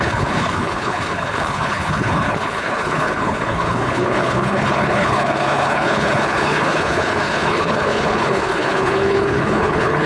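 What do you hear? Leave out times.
Kubota M6040SU tractor's diesel engine working hard under load, its pitch rising and falling, while the rear rotary tiller churns through deep mud and water.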